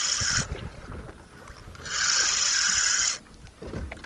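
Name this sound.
fishing reel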